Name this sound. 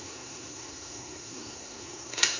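lever arm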